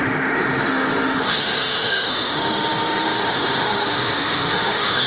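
Big X47 firewood saw-splitter running with a steady hum; about one and a half seconds in its saw bites into a 33 cm beech log and a loud, even hiss of cutting holds from then on.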